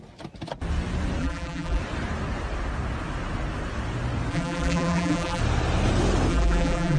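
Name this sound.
car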